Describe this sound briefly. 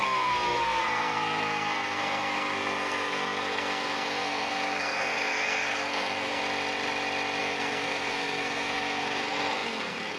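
DKW GG 400 generator set's small two-stroke engine running steadily while powering a lamp.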